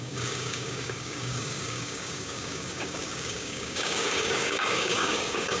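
Raw minced meat sizzling as it is dropped into hot oil and fried onions in a pressure cooker. The sizzle grows louder about three and a half seconds in, and two sharp metal clinks come near the end.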